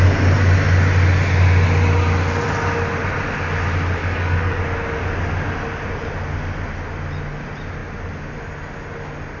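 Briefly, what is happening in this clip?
Salon Car Naniwa tourist train running past on an elevated railway.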